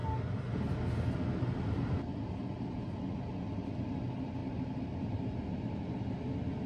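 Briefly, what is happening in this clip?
Steady low rumbling background noise with no distinct events.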